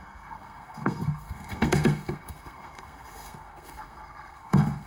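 Handling noise from a jar of dried herbs being moved by gloved hands: a few light taps and clicks about one and two seconds in, and a sharper knock near the end.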